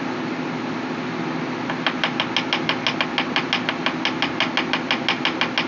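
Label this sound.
clicks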